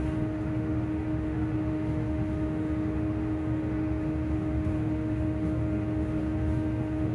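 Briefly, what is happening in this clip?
Volvo B9TL bus's engine cooling fan running loudly with a steady, unchanging whine, over engine and road rumble as the bus travels at a steady speed.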